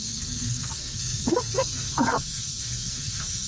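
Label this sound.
animal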